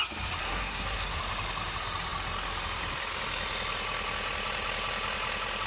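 Ford 6.7 L Power Stroke V8 turbodiesel starting up and settling into a steady idle. This is its first start after fuel-system work, with a new filter added to the high-pressure pump's supply.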